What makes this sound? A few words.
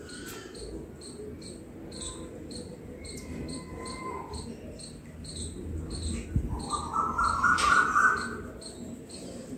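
cricket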